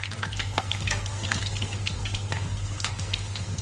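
Batter-coated chicken drumsticks deep-frying in hot oil in a stainless steel pot during the first fry: a dense, steady crackle of popping bubbles, with a low steady hum underneath.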